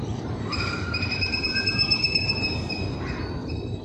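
A bird calling: one long, steady, high whistled note lasting about two seconds, with a fast flutter in its loudness, over steady low outdoor background noise.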